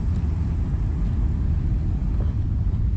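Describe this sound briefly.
Wind buffeting the camera microphone: a steady, loud low rumble.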